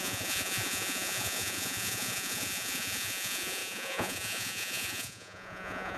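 High-pressure waterjet cutter's jet hissing steadily as it cuts into a spinning solid-rubber skateboard wheel. Just before four seconds in, a short rising tone ends in a sharp crack as the wheel breaks apart. The hiss dips about five seconds in, then builds again.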